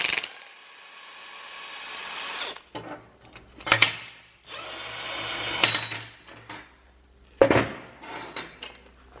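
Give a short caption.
DeWalt cordless impact wrench hammering a bolt tight through a 3D-printed PLA dimple die, pressing a dimple into 1.2 mm mild steel.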